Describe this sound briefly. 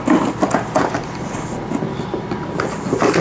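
A cat pawing at a plastic ball-track toy with a cardboard scratch pad.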